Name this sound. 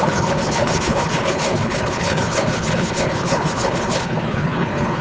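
sandpaper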